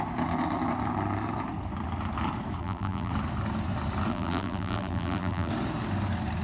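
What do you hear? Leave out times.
Engines of vintage racing cars running as the cars drive slowly past one after another, among them an early Porsche 911's air-cooled flat-six.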